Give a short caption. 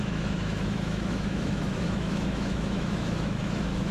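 Engine of a small open vehicle running steadily as it drives along, a constant low drone with no change in pace.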